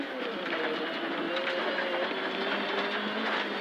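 Proton Satria 1400S rally car's engine heard from inside the cabin, pulling at a fairly steady moderate pace with its note rising slightly, with a few light ticks over it.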